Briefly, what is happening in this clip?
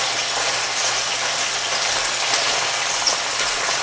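Chicken pieces frying in coconut oil in a pan: a steady sizzle as the chicken renders its own fat, with a few faint clicks of tongs turning the pieces.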